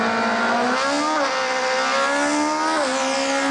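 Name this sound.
race car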